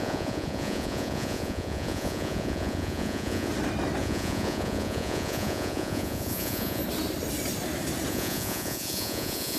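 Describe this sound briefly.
Norfolk Southern freight train's cars rolling past over a grade crossing: a steady rumble and clatter of steel wheels on rail.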